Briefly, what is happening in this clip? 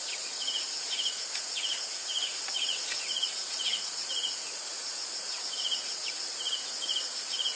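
Insects chirping and droning.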